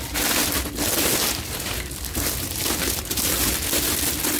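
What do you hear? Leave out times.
Plastic packaging crinkling and tearing as a handbag is pulled out of its poly mailer bag and clear plastic wrap.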